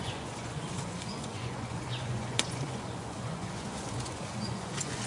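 Low, wavering background hum with a few faint, high bird chirps and one sharp click about two seconds in.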